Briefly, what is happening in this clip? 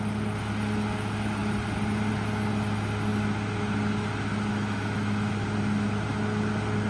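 Caterpillar D6R XL bulldozer's diesel engine running steadily as the dozer pushes a load of soil along a dirt road, growing gradually louder as it approaches.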